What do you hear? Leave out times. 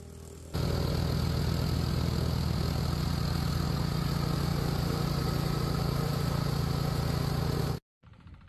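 Plate compactor's small petrol engine running steadily as the plate vibrates over gravel.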